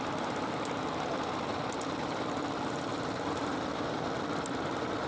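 Boat engine running steadily at a constant pitch and level.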